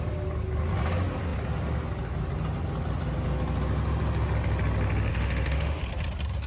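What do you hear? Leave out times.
Car engines running as cars drive slowly past one after another.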